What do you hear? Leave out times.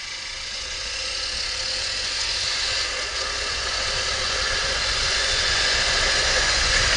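Motorcycle on the move: a steady rush of wind and road noise over the engine's hum.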